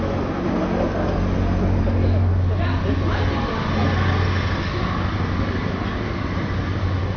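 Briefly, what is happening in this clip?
Busy night street ambience.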